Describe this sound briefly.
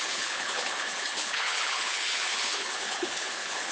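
Sugar-bag packing line running: the conveyors and bagging machinery make a steady hiss with scattered clicks and knocks, and a faint high tone that comes and goes.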